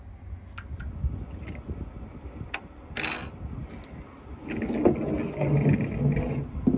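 Tea running from a samovar's tap into a cut-glass tea glass on a saucer, with a few light clinks of glass and metal in the first half and a louder stretch of the running in the second half.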